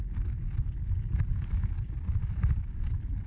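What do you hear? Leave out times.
Riding a bicycle along a gravel trail: a steady low rumble of wind on the microphone, with an irregular crackle of tyres over loose gravel.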